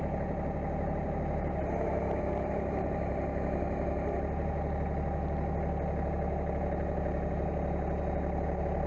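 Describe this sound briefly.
Massey Ferguson GC1720 compact tractor's diesel engine running steadily under the front loader as it lifts a round hay bale.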